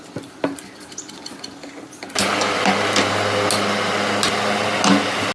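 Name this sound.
bar clamp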